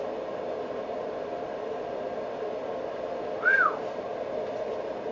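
One short whistled note about halfway through that rises and then drops in pitch, over a steady hum of room noise.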